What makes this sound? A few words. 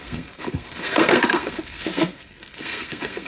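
plastic wrap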